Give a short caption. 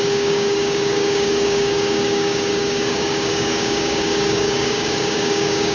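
CNC milling machine's end mill cutting a pocket in a metal block under flood coolant, on a traditional 2.5D racetrack pocketing toolpath. Steady cutting whine over a constant hiss of coolant spray and chips.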